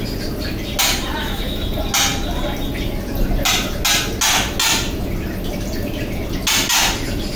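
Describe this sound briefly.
Short harsh rasping calls from a caged songbird, about ten in all: a pair, two single calls, a quick run of four.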